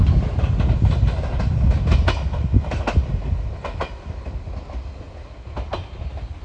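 Odakyu Line train running on the track, a low rumble with a cluster of sharp wheel clacks over the rail joints about two seconds in, then fading away.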